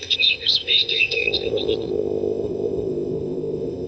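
Small birds chirping and twittering in a quick run of short calls that fades out about two seconds in, over a steady low drone.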